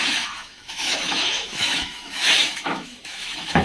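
Dried pigeon droppings being scraped off a shelf with a metal blade, about five rasping strokes with a sharp knock near the end.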